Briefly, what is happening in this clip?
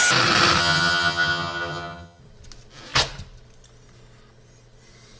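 KitchenAid high-speed blender running flat out on a jar of hot soup: a steady high whine over a loud rush.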